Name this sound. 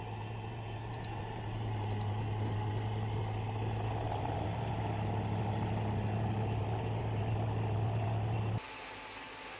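tractor engine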